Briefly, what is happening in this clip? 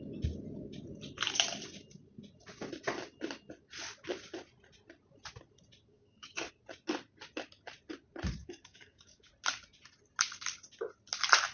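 Crispy za'atar manoushe flatbread being bitten and chewed: irregular crunches, with a few dull knocks.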